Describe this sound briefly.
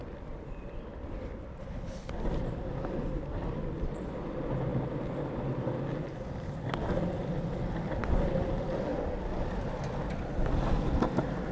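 Drop-through longboard's wheels rolling over asphalt.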